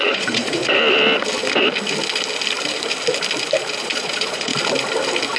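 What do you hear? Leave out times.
Underwater sound of a scuba dive: a steady crackling full of fine clicks, broken by the diver's regulator breathing.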